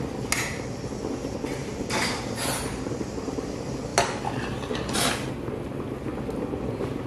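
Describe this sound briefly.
A stainless steel pot boiling on a glass-top stove, a steady bubbling rumble, with about eight short, sharp clinks and knocks of kitchenware scattered through, some in quick pairs.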